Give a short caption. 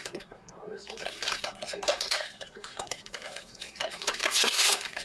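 Hands handling trading-card packaging: clicks, taps and rustles of cardboard and hard plastic.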